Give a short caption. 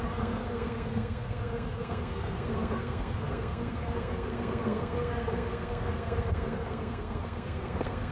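Honeybees buzzing as they forage on flowering ivy.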